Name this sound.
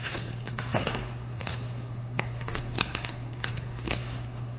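fidget spinner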